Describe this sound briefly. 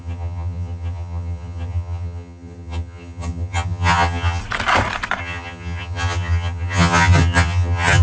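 Hands moving a plastic auto-clicker unit across a computer keyboard: irregular clacks, knocks and rubbing of plastic on the keys, in a few short bursts.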